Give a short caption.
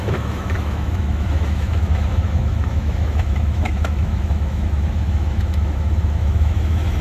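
Jeep Wrangler TJ's 4.0-litre inline-six running on a chassis dyno.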